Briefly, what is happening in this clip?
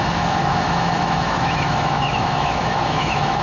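Many short, high chirping animal calls scattered throughout, over a steady hum, with a couple of brief faint knocks.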